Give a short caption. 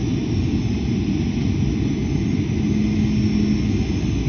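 Boeing 737-800's CFM56 turbofan engine heard from inside the cabin on final approach: a steady low rumble and hum with a high fan whine.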